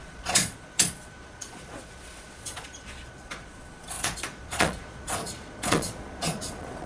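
Large fabric shears snipping through a folded cushion panel: a run of short, irregular snips, trimming off the excess so both halves of the panel are even.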